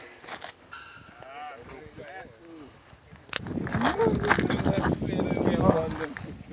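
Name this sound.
voices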